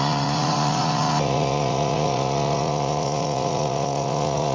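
Two-stroke chainsaw held at high, steady revs while its bar cuts down into packed snow. The tone shifts slightly about a second in.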